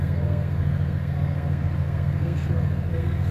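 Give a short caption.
Semi truck's diesel engine idling steadily close by, a constant low drone.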